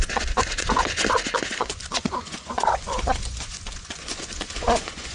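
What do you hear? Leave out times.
Backyard hens clucking and calling as food is set down among them.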